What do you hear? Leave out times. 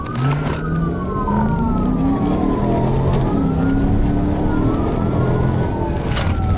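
Police sirens.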